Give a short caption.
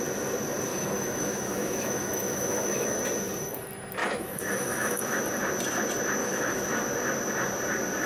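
CNC mill spindle driving a spiral-flute tap into metal during rigid tapping: a steady high motor whine with a rattling cutting noise.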